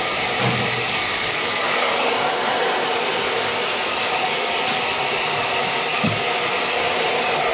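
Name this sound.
hair dryer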